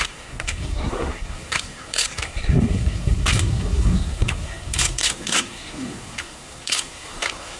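Camera shutters clicking about fourteen times at irregular intervals, some clicks with a short high beep beside them, over a low rumble that is loudest from about two and a half to four and a half seconds in.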